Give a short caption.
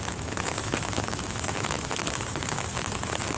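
Steady rain falling on wet paving stones and tree leaves, a dense hiss full of separate drop hits.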